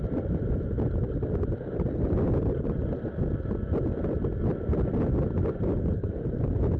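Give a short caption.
Heavy wind rush buffeting the microphone of a camera mounted on a Honda motorcycle riding at highway speed, with the motorcycle's engine running steadily underneath.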